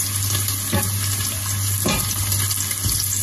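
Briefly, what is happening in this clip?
Meat sizzling as it browns in hot oil in a pan.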